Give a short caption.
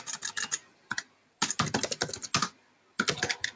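Computer keyboard typing.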